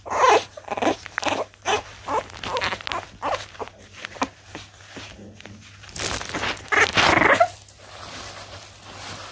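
French bulldog puppies playing and scuffling, with a string of short puppy noises, and a louder scuffling rustle about six and a half to seven and a half seconds in.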